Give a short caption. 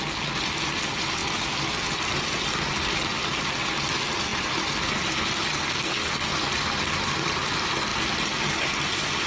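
Teriyaki sauce with chicken and vegetables sizzling steadily in a hot electric pan, with a few light clicks of metal tongs as pieces are lifted out.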